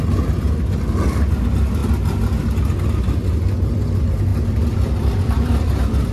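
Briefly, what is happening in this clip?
Dirt-track race car engines running.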